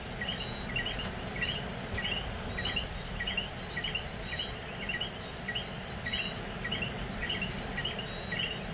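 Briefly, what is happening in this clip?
Tropical night chorus of calling insects and frogs.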